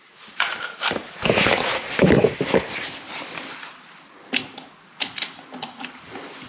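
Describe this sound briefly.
Brad nailer firing nails into baseboard trim: several sharp shots.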